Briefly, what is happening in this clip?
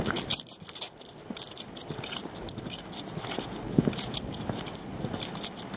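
Footsteps crunching on dry fallen leaves and grit along a forest dirt path, in irregular crackly clusters at a slow walking pace.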